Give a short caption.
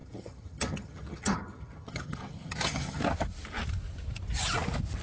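Gear being handled at the back of an SUV: a series of clicks and knocks from the tailgate and cargo area, with stretches of fabric rustling as pouches on a seat-back organizer are opened and items pulled out.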